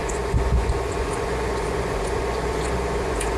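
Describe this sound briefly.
Soft handling sounds of fingers rubbing marinade onto raw fish steaks on a plate.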